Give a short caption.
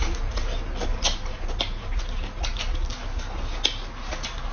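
Close-up eating sounds: two people biting and chewing lettuce wraps and bamboo shoots, a quick irregular run of crunchy clicks and mouth noises over a low rumble.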